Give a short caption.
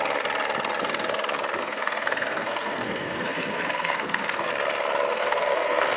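Eurocopter AS350-family (Squirrel) helicopter flying low nearby: steady rotor and turbine noise with a whine of several held tones.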